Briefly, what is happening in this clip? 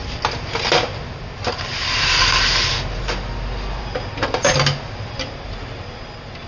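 Handling noise from a partly disassembled laser printer: its metal chassis and a circuit board being moved and set down.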